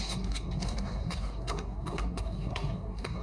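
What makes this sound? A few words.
butter wrapper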